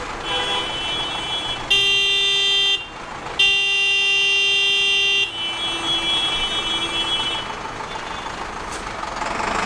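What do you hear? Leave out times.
Horns honking in repeated long blasts over the running diesel engines of a column of tractors driving slowly past.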